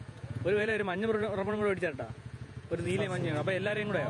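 Two long, drawn-out voice phrases with a wavering pitch, the first about half a second in and the second near the end. Under them runs a steady, evenly pulsing low engine rumble, like an idling motor.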